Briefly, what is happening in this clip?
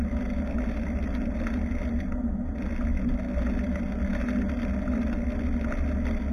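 Wind rumbling on the microphone and the road noise of a bicycle being ridden.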